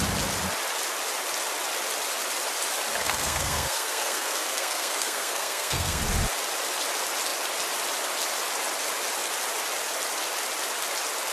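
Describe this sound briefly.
Steady hiss of rain falling. Several short stretches of low rumble break in.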